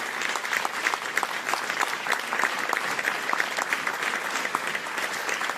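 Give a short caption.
Audience applauding.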